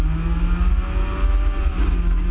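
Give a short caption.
Mini figure-8 race car's engine heard from inside the cockpit, revving up and easing off over and over as the car accelerates and brakes around the track, over a heavy low rumble of the car shaking.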